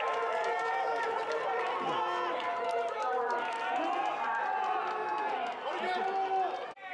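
Many voices shouting and calling out at once, overlapping, as at a baseball game. The sound breaks off sharply near the end, leaving fewer voices.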